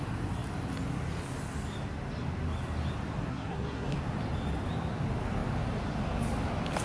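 Steady outdoor background rumble and hiss, with a few faint short high chirps about two and a half seconds in and faint ticks near the end.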